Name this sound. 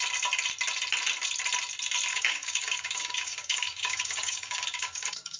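frying onions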